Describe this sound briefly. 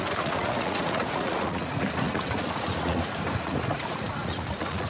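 Street ambience.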